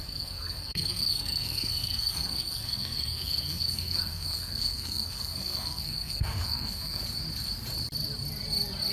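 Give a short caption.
Crickets chirping steadily in a continuous high, pulsing trill.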